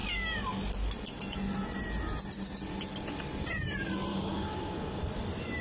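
A cat meowing: high meows that fall in pitch, one just after the start, another about four seconds in and a short one near the end.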